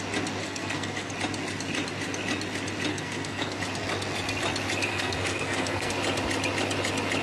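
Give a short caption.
Automatic disc-feeder packing line running.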